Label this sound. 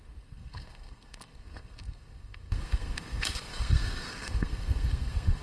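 wind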